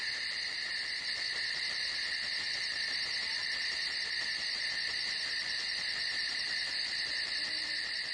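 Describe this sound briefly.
A steady high-pitched hissing buzz with a fine, rapid flutter.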